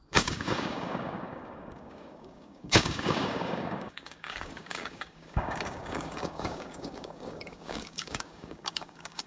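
Shotgun blasts at ducks: two loud shots about two and a half seconds apart, each with a long rolling echo, then a third, quieter report about halfway through, followed by scattered small clicks and rustling.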